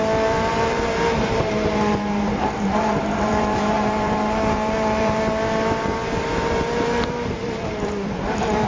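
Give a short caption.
Race-prepared Mazda MX-5's four-cylinder engine heard from inside the cockpit at racing speed. The revs climb slowly.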